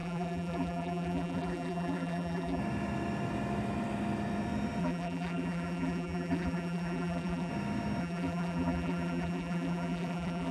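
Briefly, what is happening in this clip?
Helicopter cabin noise in flight: a loud, steady drone of engines and rotor with several constant whining tones that never change in pitch.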